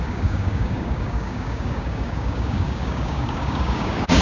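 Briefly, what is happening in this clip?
Road traffic.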